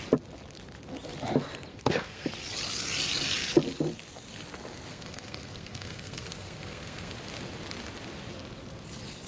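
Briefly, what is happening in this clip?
A propane flame-weeder torch: a few handling knocks.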